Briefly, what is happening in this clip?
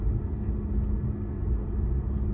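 Boeing 737 MAX 8's CFM LEAP-1B engines running at low taxi power, heard inside the cabin over the wing as a steady hum over a low rumble from the airliner rolling along the runway.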